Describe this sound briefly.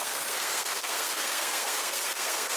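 Recorded rain ambience: steady rain falling, a dense even hiss scattered with fine drop patter.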